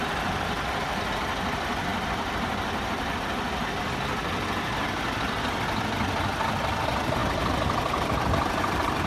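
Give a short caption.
Scania G360's five-cylinder diesel engine idling steadily.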